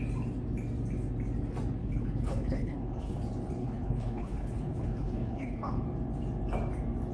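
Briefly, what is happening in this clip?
Water poured from a bottle into houseplant pots, trickling and dripping in short drops now and then over a steady low room hum.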